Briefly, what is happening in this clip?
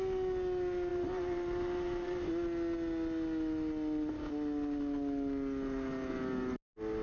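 Superbike engine running at high, steady revs while riding at speed, its pitch sagging slowly as the bike cruises.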